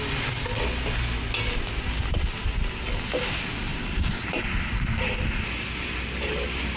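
Onions, galangal and ground spices sizzling as they fry in a metal wok over a wood fire, stirred with a metal slotted turner that scrapes the pan and now and then gives a sharp clink against it. This is the spice base being sautéed before the meat goes in.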